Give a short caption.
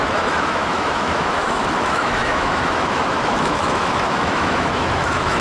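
Steady rushing of a fast-flowing river's current along a rocky bank.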